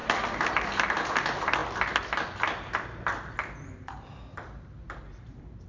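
Spectators clapping after a point, the applause dying away over about three seconds and ending in a few scattered claps.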